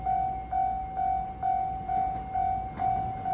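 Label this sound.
level crossing bell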